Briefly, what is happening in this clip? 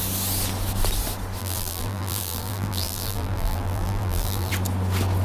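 A steady low engine hum.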